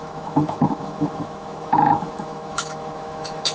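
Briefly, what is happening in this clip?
Scattered clicks and knocks of a wooden stick against a saucepan and its hot oil while sfenj doughnuts deep-fry.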